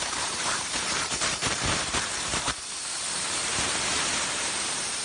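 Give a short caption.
CNC plasma cutter torch hissing steadily as it cuts through metal plate.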